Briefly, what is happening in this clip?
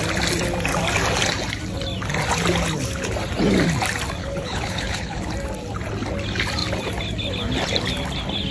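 Water sloshing and splashing irregularly as a person wades through shallow, weedy water.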